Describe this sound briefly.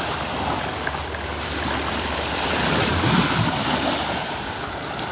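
Gentle surf.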